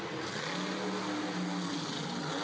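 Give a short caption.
Monster truck's supercharged V8 revving hard.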